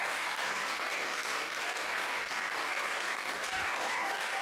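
A small audience applauding with steady, dense clapping. Near the end a few brief pitched calls rise and fall over the clapping.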